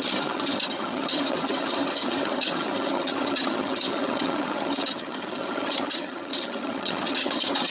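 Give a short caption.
Irregular small metal clicks and taps as enamel pins are unfastened from a fabric apron, their clutch backs pulled off and the pins set down on a tabletop.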